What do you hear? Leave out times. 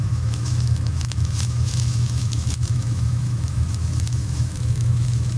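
Vegetables sizzling on a hot teppanyaki griddle, with scattered small pops, over a steady low rumble.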